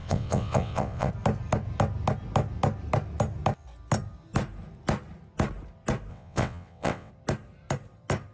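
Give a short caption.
Hammer blows on a metal drift, driving a valve seat insert into a small engine's cylinder head.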